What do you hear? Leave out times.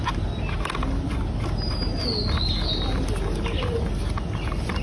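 Birds calling.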